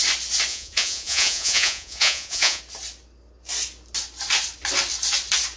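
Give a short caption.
Hand-twisted pepper grinder cranked over a tub of flour, giving rapid crunchy ratcheting clicks as peppercorns are cracked, in two long bouts with a short pause between them.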